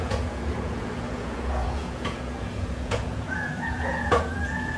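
A bird's call held for over a second, starting about three and a half seconds in, with a few sharp clicks scattered around it.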